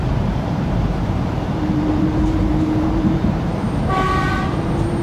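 Interior running noise of an X'trapolis 100 electric train under way, a steady low rumble, with a steady tone joining about two seconds in. About four seconds in, a short horn toot sounds for under a second, most likely the train's own horn.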